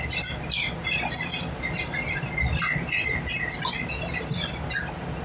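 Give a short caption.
Thick flour-and-onion gravy cooking in a skillet as it is stirred.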